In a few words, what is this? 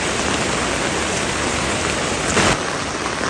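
rain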